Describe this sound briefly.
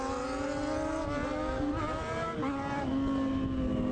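Yamaha XJ6's inline-four motorcycle engine pulling at road speed with a loud exhaust.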